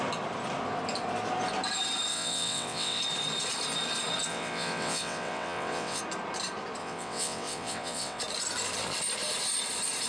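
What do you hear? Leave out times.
TriMet MAX light rail train running past on a tight curve, its steel wheels squealing on the rails.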